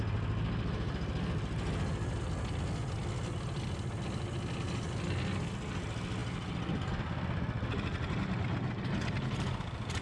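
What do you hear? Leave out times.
Predator 420cc single-cylinder four-stroke engine on a mud-motor boat running steadily through its stock exhaust, newly fitted with a stage one jet and air filter. It runs without bogging.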